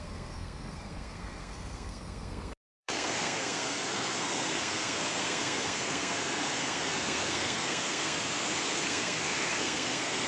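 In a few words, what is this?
dam spillway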